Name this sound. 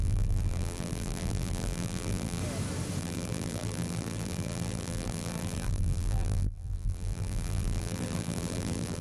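jet engine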